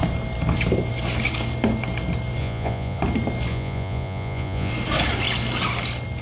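Raw cauliflower florets being pulled apart and pushed around on a wooden cutting board by hand: small crackles, snaps and soft knocks, with a louder crunchy rustle about five seconds in. A steady faint hum runs underneath.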